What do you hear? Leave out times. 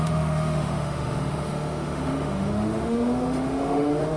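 Ferrari 430 Scuderia's V8 running at low speed as the car pulls away, with two throttle blips that rise and fall in pitch.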